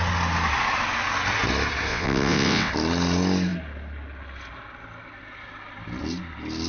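Rally car engine revving hard through repeated rises in pitch as it accelerates through the gears, loud at first and then more distant from about halfway, with further short bursts of revs near the end.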